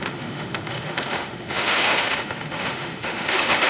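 Heavy rain and gusting wind of a severe thunderstorm under a tornado warning, surging loudly twice.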